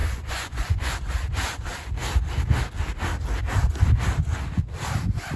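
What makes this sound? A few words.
scrub brush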